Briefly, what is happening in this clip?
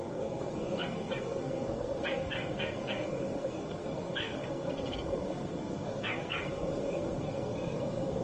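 A bird calling over and over.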